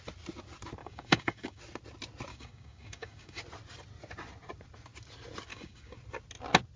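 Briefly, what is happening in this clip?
Styrofoam floor filler being worked loose and pulled out by hand: scattered scrapes, creaks and small knocks.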